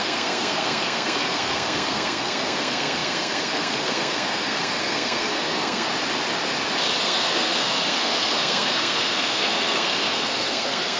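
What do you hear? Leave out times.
Mountain waterfall: water cascading down a rock face, a steady rushing noise.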